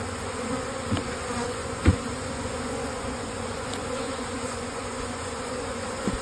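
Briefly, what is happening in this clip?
Honey bees buzzing in a steady hum around an open hive. A few sharp knocks cut through it.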